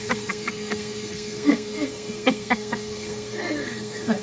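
Bacon sizzling in a frying pan, with a metal spatula knocking and scraping against the pan several times, over a steady low hum.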